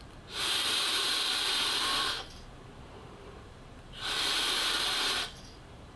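A long drag of about two seconds pulled through a Horizon Tech Arctic Turbo sub-ohm vape tank firing at 90 watts, an airy hiss of air rushing through the tank. After a quiet gap of about two seconds comes a shorter hiss as the vapour is breathed out.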